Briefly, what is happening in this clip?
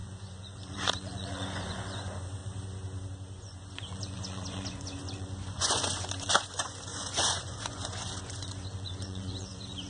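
Small twig-bundle fire crackling faintly with scattered ticks.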